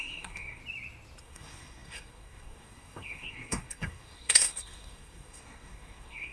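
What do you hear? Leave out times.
Light metal clinks and taps as the rusty steel casing and small parts of a 1940s Zephyr hair drier are handled during disassembly.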